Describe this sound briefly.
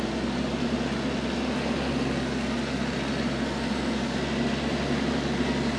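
TYM 474 compact diesel tractor engine running steadily.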